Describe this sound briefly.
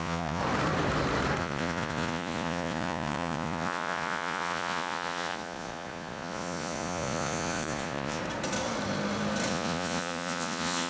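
Scooter engine running on the move with wind rushing over the microphone.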